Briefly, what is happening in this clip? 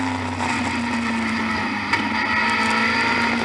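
Cockpit sound of a BMW E30 M3 Group A touring car at racing speed. Its four-cylinder engine runs hard, the note climbing through each gear and dropping back at the shifts and under braking, over a steady rushing noise.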